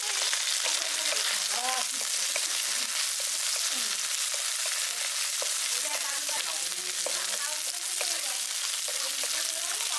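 Chopped capsicum and onion sizzling in a little hot oil in a non-stick wok, with a steady hiss, while a wooden spatula stirs them and scrapes the pan in short ticks.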